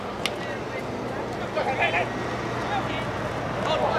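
Rugby field sound: faint shouts from players and spectators over a steady low hum, with one sharp click about half a second in.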